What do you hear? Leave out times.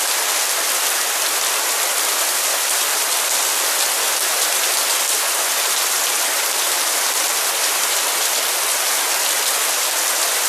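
Mild rain falling steadily on a roof: an even hiss of countless small drop hits, with no lulls or gusts.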